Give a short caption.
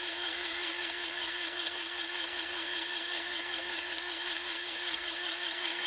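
Battery-powered grease gun running steadily, pumping grease into a sawmill mandrel bearing.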